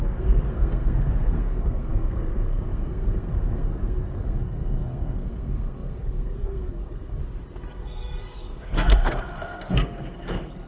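Road and engine rumble inside a moving car, slowly easing as it slows. About seven and a half seconds in there is a brief steady high tone, then a loud crash and two further impacts as a vehicle ahead collides and rolls onto its side.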